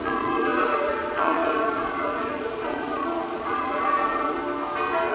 Soundscapes > Urban
Splott - Cardiff Oratory Bells Peel - Swinton Street
fieldrecording, wales, splott